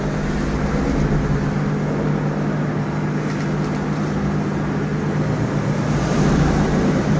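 Steady low hum and background room noise, with no voices, while the worshippers are silent in prostration.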